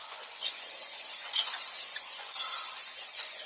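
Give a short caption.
Knitting needles clicking and tapping faintly and irregularly as stitches are worked along a row.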